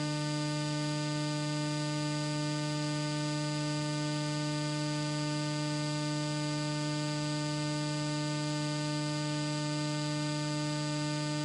DV tape noise
The full 60 minutes caused me some download problems - I figured I'd drop this here for anyone having a similar issue. A clip from their description: This is my recreation of the noise in the background of a video shot on a consumer grade MiniDV camcorder (a well used one).
camcorder, tape